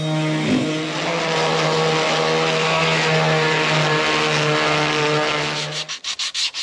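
Electric router running steadily with a bowl-and-tray bit, clearing the bottom of a wooden ashtray bowl. About six seconds in it stops and gives way to fast back-and-forth rubbing strokes of hand sanding.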